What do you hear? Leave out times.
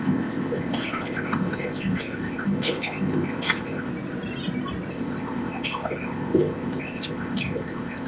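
Snails in sauce bubbling and sizzling in a wok over a steady hiss, with irregular pops and a metal spatula clinking and scraping against the wok.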